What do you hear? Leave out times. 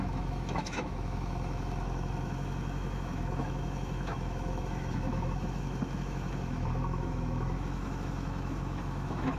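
JCB 3DX backhoe loader's diesel engine running steadily, with a few short sharp knocks along the way.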